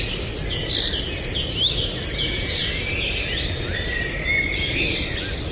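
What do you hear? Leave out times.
Several songbirds singing and chirping over one another, with short whistled notes that rise and fall, over a steady low background noise.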